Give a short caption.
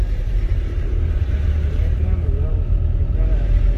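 Steady low rumble of the vehicle's engine and road noise heard from inside the cabin as it moves slowly in traffic, with indistinct voices over it.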